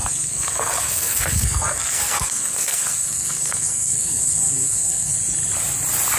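Wind rumbling on the microphone, strongest in a gust about a second in, with footsteps brushing through tall grass and a steady high drone of night insects.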